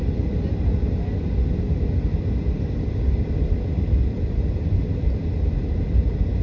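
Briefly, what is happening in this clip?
Cabin noise of a Boeing 737-800 taxiing: its CFM56-7B engines run at taxi power over a steady low rumble.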